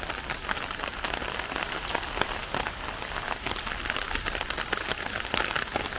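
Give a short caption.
Steady rain falling, a dense patter of many small drops over a low rumble.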